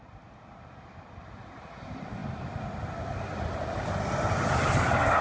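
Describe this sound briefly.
Class 67 diesel locomotive 67006 running through with its two-stroke V12 engine rumbling, getting steadily louder as it approaches and draws level.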